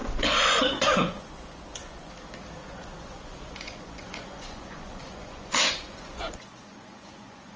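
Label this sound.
cough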